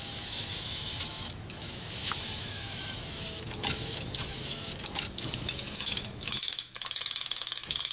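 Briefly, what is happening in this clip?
Chrysler LeBaron convertible's electric rear-window motor running steadily with a low hum and a few faint squeaks.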